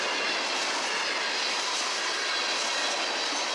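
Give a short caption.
Freight cars of a CSX freight train rolling past at speed: a steady loud rumble of steel wheels on rail with rhythmic clickety-clack over the rail joints.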